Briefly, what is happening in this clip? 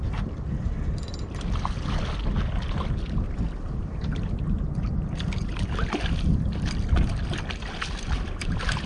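Water lapping and slapping against the hull of a small boat on choppy sea, with wind rumbling on the microphone.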